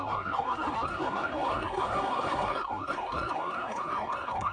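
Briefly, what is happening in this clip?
Emergency-vehicle siren in fast yelp mode.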